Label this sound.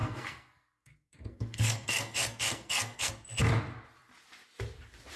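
power drill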